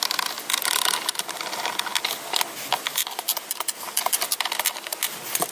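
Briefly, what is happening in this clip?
A hand screwdriver turning screws in the plastic wheel plate of a Pelican 1650 case, with scattered clicks, scrapes and rattles of the tool and plastic parts being handled.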